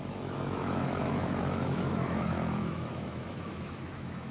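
Quarter midget race cars' small single-cylinder Briggs & Stratton Animal engines buzzing at racing speed, growing louder about a second in as the cars come by and easing off near the end.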